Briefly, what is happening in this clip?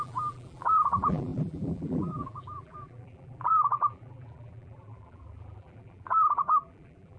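Zebra dove (perkutut) calling loudly.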